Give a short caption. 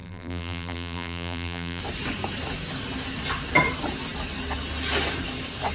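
Hands rolling and pressing a kimbap in its dried seaweed (gim) sheet on a wooden cutting board.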